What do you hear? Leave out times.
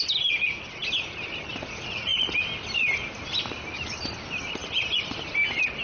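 Many small caged birds chirping and twittering together, their short calls overlapping without pause.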